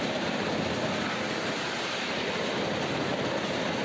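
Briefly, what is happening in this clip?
Snack production line running: a loud, steady, even machinery noise from stainless-steel conveyors carrying puffed snack pieces towards the packaging machine.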